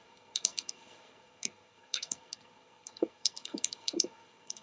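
Computer keyboard being typed on: quiet, short key clicks in small irregular clusters as a word is entered.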